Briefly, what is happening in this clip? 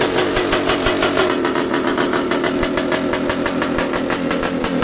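Zabel ZM29 700cc two-stroke engine running in a dirt bike, a fast, even firing beat, its speed drifting up and down a few times.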